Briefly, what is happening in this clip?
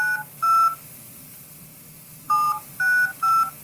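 Telephone keypad touch-tones (DTMF).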